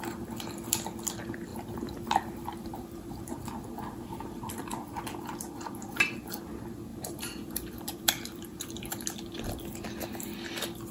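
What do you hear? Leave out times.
Corgi crunching and chewing dry kibble from a stainless steel bowl, a steady run of small crunches.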